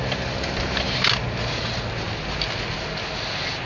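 Four-wheel-drive car heard from inside the cabin while driving slowly: a steady low engine and road hum, with one short click about a second in.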